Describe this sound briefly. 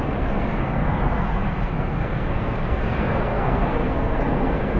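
Jet airliner engines running at high power, a loud, steady roar that swells and eases a little.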